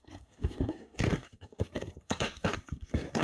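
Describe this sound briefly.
A shipping package being opened by hand.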